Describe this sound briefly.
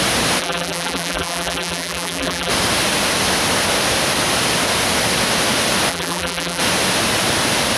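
Steady rushing of water, an even hiss that does not change.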